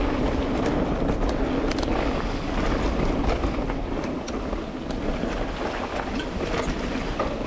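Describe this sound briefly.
Wind rushing over an action camera's microphone while an electric mountain bike is ridden down a dirt trail, a steady rumbling noise.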